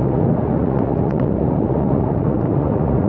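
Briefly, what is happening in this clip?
Loud, steady, muffled roar of a rushing monsoon stream heard at close range during a crossing, mostly deep rumble.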